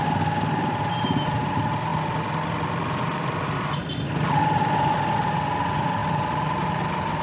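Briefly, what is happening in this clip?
Engine of a moving passenger vehicle running steadily, heard from on board, its note shifting up and down now and then with the throttle.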